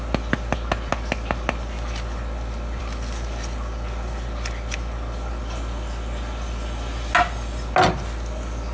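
Chef's knife cutting along the rib bones of a dry-aged bone-in rib roast, the blade clicking against bone about five times a second for the first two seconds. Then two loud knocks on the cutting board about half a second apart near the end.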